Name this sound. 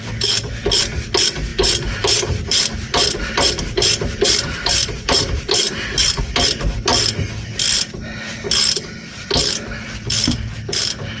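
ratchet wrench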